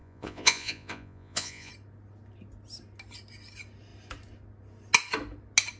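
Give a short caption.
Metal spoon scraping and clinking against a ceramic bowl and a stainless steel stand-mixer bowl as soft cheese is spooned out.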